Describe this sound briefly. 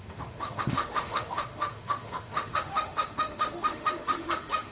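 Chicken cackling.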